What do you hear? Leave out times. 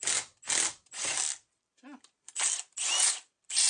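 Cordless Milwaukee impact wrench hammering a 14 mm socket on a gear puller's screw, pulling the belt pulley off a 1970 Briggs & Stratton 2 hp engine's shaft. It runs in a few short trigger pulls.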